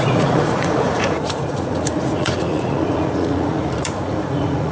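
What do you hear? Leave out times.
Occasional sharp clicks and taps of plastic intake parts as the air intake snorkel is fitted back over the engine, over a faint steady hum.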